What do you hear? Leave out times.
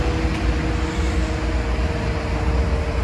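Road traffic.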